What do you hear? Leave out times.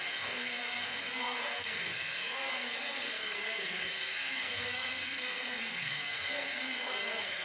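Steady sizzling hiss of a buttered sandwich toasting in a hot frying pan.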